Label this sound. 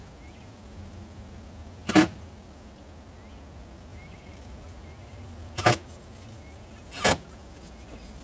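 cordless drill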